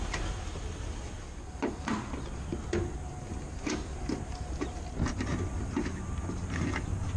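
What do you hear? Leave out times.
Irregular metallic clicks and knocks of a ratchet wrench with a 7 mm socket being worked and handled on bolts.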